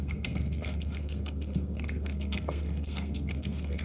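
Domestic cat eating shredded chicken thigh: faint, irregular clicks of chewing and lapping, several a second, over a low steady hum.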